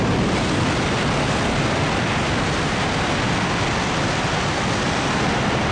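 E5 series Shinkansen bullet train passing through a station at full speed, about 320 km/h: a steady rushing noise that holds an even level throughout.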